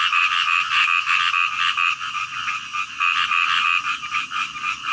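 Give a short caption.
Chorus of many frogs calling at once, their rapid pulsed croaks overlapping into one continuous sound.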